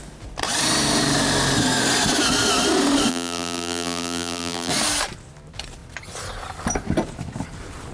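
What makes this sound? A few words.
power drill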